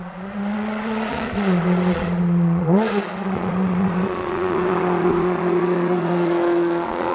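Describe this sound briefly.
Ferrari 360 Challenge Stradale's V8 accelerating hard, its note rising steadily in long pulls broken by gear changes a few times.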